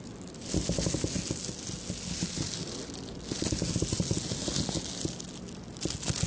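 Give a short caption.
Spiky rubber massage ball rolled and pressed over plastic bubble wrap, crinkling the plastic in repeated strokes with brief pauses between them.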